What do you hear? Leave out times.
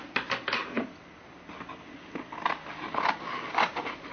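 Scissors cutting through black chart paper: irregular snips with the crackle and rustle of the stiff paper as the cone's excess is trimmed.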